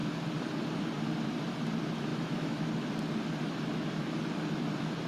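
A steady low hum under an even rush of noise, running unchanged throughout.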